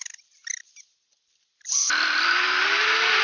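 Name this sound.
drone motors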